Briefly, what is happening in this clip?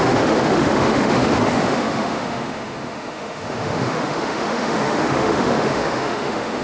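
Small sea waves breaking and washing up a beach.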